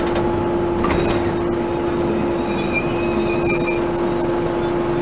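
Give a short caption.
On board a 1996 NovaBUS RTS transit bus with a Detroit Diesel Series 50 four-cylinder diesel and Allison transmission.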